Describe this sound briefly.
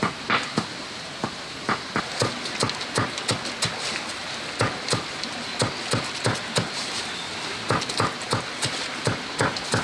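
Knife chopping a pile of leafy greens on a sack spread over packed earth.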